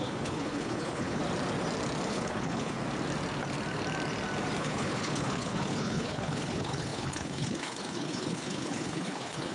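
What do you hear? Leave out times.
Steady street traffic of cars and motorcycles, with indistinct voices in the background.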